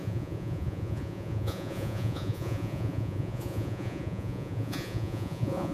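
Cutlery and dishes clinking now and then at a table during a meal, over a steady low hum.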